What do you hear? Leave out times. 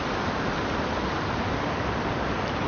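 Rushing water of a rocky mountain stream: whitewater rapids and a small cascade pouring over boulders, a steady, unbroken rush.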